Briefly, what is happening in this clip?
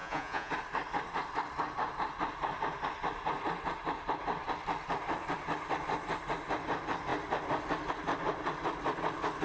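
Two GWR 64xx pannier tank steam locomotives double-heading a passenger train, their exhaust beats fast and even and growing louder as they approach and pass.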